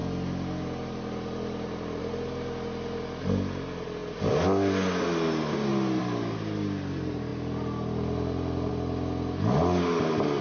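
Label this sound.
car engine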